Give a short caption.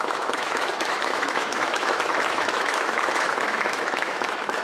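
Audience applauding.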